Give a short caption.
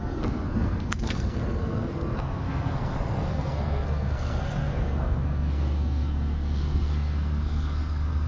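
Wind rumbling on the microphone.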